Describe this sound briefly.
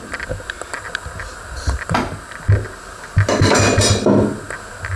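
Scattered light knocks and clatter of handling.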